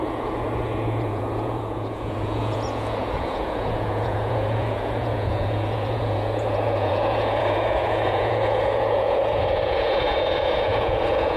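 Boeing 787 Dreamliner's jet engines running at taxi power: a steady rush over a low hum, growing louder from about six and a half seconds in as the airliner draws nearer, with a thin high whine near the end.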